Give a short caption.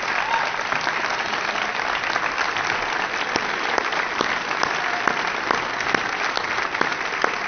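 A theater audience applauding steadily.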